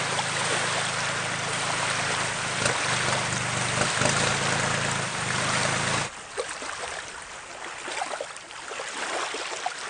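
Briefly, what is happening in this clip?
Small waves lapping on a sandy lakeshore.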